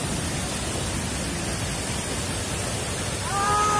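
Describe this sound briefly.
Fast jungle river rapids rushing over boulders, a steady whitewater rush.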